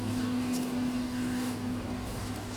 Boulevard Jules Guesde, Saint-Denis, France - Opp. Église Saint-Denis-de-lEstrée
This recording is one of a series of recording, mapping the changing soundscape around St Denis (Recorded with the on-board microphones of a Tascam DR-40).